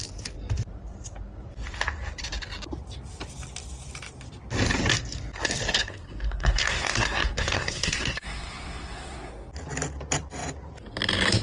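Hands handling packing paper: crinkling and rustling of wrapping paper, with small taps and scrapes on a desk as a sticker seal is pressed on. The crinkling comes loudest in a run of bursts midway through and again shortly before the end.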